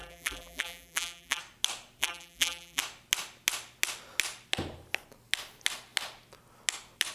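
Rapid, evenly spaced sharp taps, about three a second, from a hand tool worked against the metal body of a Graco E-10 displacement pump as its lower half is taken apart.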